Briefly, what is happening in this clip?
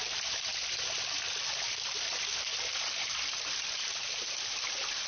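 Garden water wall: water falling in many thin streams down a stacked-stone face and splashing steadily into a small pond.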